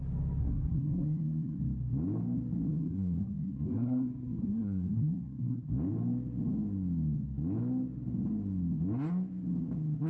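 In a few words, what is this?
car engine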